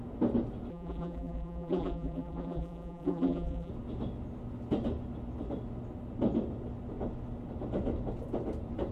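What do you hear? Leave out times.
A JR Kyushu 787 series electric limited-express train running, heard from inside the passenger car. There is a steady rumble and hum.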